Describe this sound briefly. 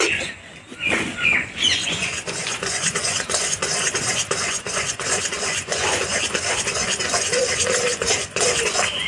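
Spatula stirring and scraping melting sugarcane jaggery in a metal kadai, knocking against the pan now and then.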